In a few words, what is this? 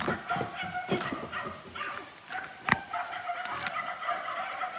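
chicken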